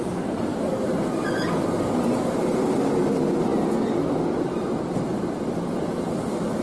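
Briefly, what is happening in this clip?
NJ Transit train pulling into the station along the platform, growing louder as it nears, with rail and wheel noise and squealing wheels and brakes.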